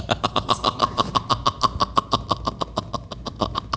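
Hard, sustained laughter in a fast, even run of short, high-pitched bursts, about eight a second, tailing off near the end.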